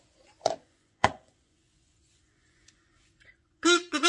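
Two sharp taps about half a second apart over a faint steady hum; just before the end a loud, buzzy held tone begins.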